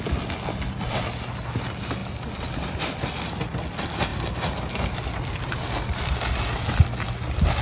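Soil pouring out of a bag onto the ground as the bag is shaken, with rustling and a few sharp knocks.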